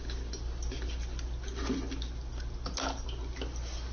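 Hinged plastic lid of a small UV sterilizer box being handled and opened, with faint rubbing and one sharp click about three seconds in, over a low steady hum.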